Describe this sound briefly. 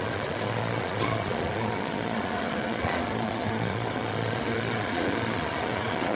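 Small electric rice-milling chakki (huller/polisher) running with a steady mechanical drone, milled rice streaming from its chute into a plastic tub.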